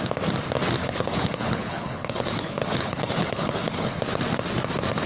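Fireworks display: many sharp pops and bangs in quick, irregular succession from bursting shells, over a continuous crackling noise.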